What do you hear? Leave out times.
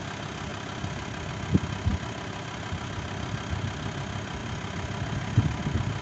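Van engine idling close by.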